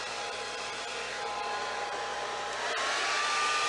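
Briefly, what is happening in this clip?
Handheld hair dryer blowing air onto wet paint with a steady whine.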